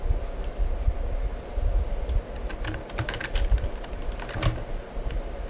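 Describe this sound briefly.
Computer keyboard keys and mouse buttons clicking in scattered short clusters, as text is copied and pasted, over a faint steady hum.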